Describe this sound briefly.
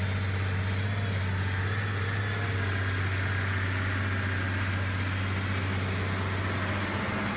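Fendt 930 Vario tractor's six-cylinder diesel engine idling steadily, heard from the cab.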